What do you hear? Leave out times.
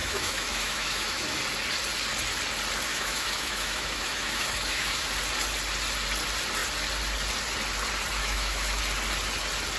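Meat frying in hot oil in a pan: a steady sizzle.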